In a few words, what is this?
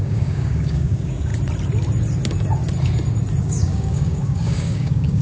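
water splash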